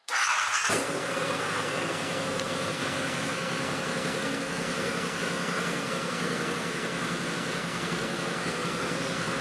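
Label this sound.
motorcycle engine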